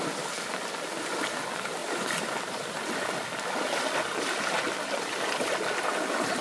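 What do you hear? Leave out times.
Steady trickling and splashing of running water, with small scattered ticks and drips.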